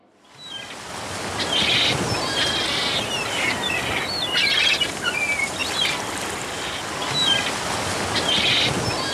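Birds chirping and calling repeatedly, with three louder, harsher calls, over a steady wash of surf. The sound fades in about half a second in.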